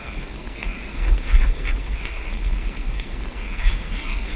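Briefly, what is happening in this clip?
Wind buffeting an action camera's microphone as a mountain bike rolls fast down a dirt trail: a gusting low rumble, with a few scattered clicks and knocks from the bike rattling over bumps.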